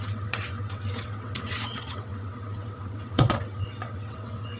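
A metal spoon clinking and scraping against the pot while leveling a layer of cooked basmati rice: a few light clicks, the loudest about three and a half seconds in, over a steady low hum.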